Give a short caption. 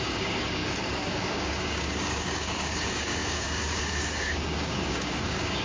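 Wood lathe running, spinning a wooden workpiece, with a steady low hum under a dense mechanical noise.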